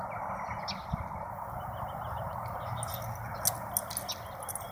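Steady outdoor background noise with a single faint knock about a second in and a few faint, short high ticks in the second half.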